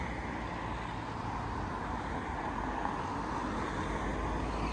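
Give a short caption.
Road traffic: cars passing one after another, each swelling and fading with a low engine and tyre rumble.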